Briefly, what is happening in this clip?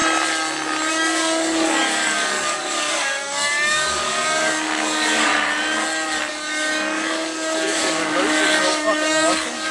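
50-size nitro engine and rotors of a Compass 3D Plus radio-controlled helicopter running at high speed through aerobatic flight, the pitch dipping and recovering several times as the load changes.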